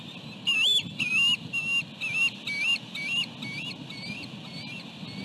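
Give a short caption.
A bald eagle calling.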